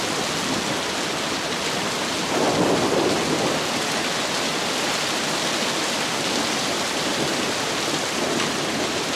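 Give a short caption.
Steady rain with rolling thunder.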